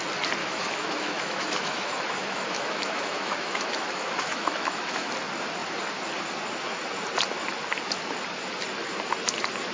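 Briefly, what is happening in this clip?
Outdoor ambience with a steady, high insect trill and a few scattered faint clicks.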